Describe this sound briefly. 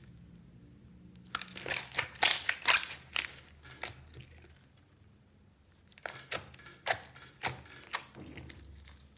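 Hands squeezing and kneading glossy clear slime mixed with beads, buttons and glitter.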